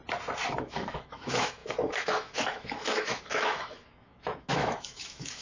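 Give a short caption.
A hockey card box and its packs are handled and opened by hand: a string of sharp cardboard clicks, snaps and rustles.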